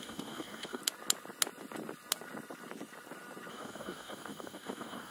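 Screwdriver turning small steel screws into an aluminium heatsink: fine ticking and scraping of metal on metal, with a few sharp clicks between about one and two and a half seconds in.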